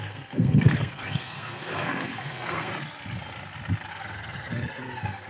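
Corded electric drill boring through a wooden plank, its whine falling steadily in pitch as the bit works into the wood. A louder bump comes about half a second in, and the drill winds down near the end.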